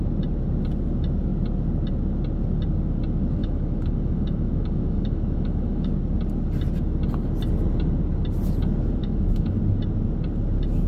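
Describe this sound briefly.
Car's turn-signal indicator ticking steadily and evenly over the low hum of the idling engine.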